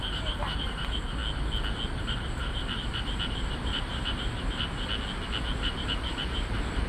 建安里社區公園, Pingzhen Dist., Taoyuan City - in the Park
in the Park, traffic sound, The frog sound, Close to rice fields
Pingzhen District, Taoyuan City, Taiwan, 11 August 2017